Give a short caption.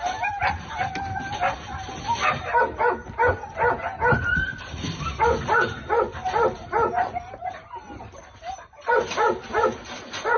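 German Shorthaired Pointer yipping and whining in excitement at a caged bird.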